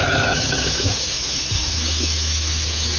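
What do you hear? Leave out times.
An InSinkErator food waste disposer runs under a running tap, grinding pomelo and mango peels, its motor giving a steady low hum under the grinding noise.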